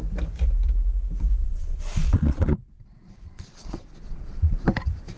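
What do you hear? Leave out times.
Irregular clicks, knocks and light clatter from handling the camera and parts in a jet ski's engine bay. Bursts of low rubbing rumble come from the camera being moved about.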